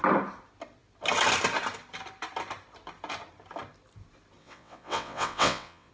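Singer household sewing machine being worked by hand at its bobbin winder: a series of mechanical clicks and knocks, with a short noisy burst of the mechanism running about one and a half seconds in and more clicks near the end.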